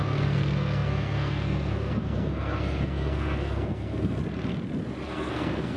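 The twin Pratt & Whitney R-1830 radial engines of a Douglas C-47 run on the ground with a steady propeller drone. About two seconds in, the drone gives way to a rougher, noisier mix.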